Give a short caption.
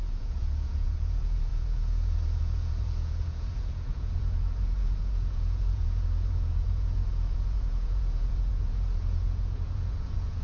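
Car driving along a country lane: a steady low rumble of engine and road noise.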